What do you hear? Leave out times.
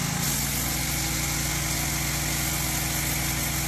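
Pressure washer running steadily while its jet hits concrete: an engine-like drone under a constant spray hiss.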